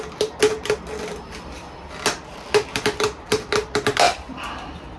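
A rapid, irregular run of sharp plastic clicks and taps, the loudest about four seconds in. They come from a heat-softened plastic dust-extraction duct fitting being gripped, squeezed and fitted together by hand.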